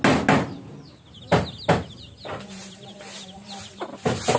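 A hammer nailing down split-bamboo floor slats: five sharp strikes in the first two seconds, with faint bird chirps in the background. Near the end come a few brushy strokes of a broom sweeping bare dirt.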